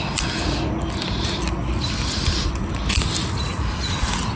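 Hand pruners snipping through rose canes: two short, sharp cuts about three seconds apart.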